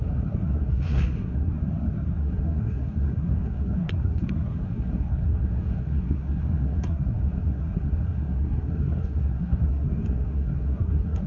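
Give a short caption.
Steady low rumble inside the upper deck of a bilevel E531-series Green car, with a few brief clicks.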